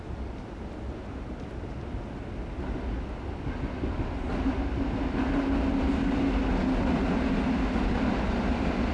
Poznan, Golecin district, at Rusalka lake - water outlet
recording at a concrete structure - a housing for a large water outlet. water from the lake drains at that place. the gush of water was recorded at the back of the structure thus it sounds as if it was low pass filtered. it creates nice, full drone that spreads around the area. also voices of nearby strollers, runners, bikes, playing kids, trains and myriads of birds.